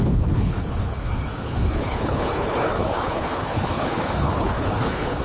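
Ro-Ro passenger ferry manoeuvring close in to its berth: a steady low rumble of the ship's machinery and churned water, with wind on the microphone.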